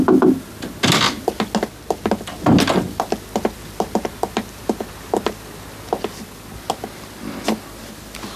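Footsteps climbing stairs and crossing a hard floor, with two louder thuds about one and two seconds in. The steps then come about every half second and stop near the end.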